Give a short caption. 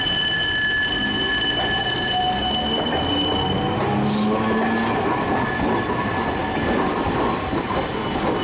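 Iyotetsu streetcar rolling through the terminal's track crossover, its wheels squealing on the curve.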